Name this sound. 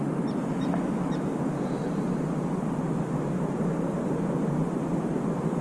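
ambient noise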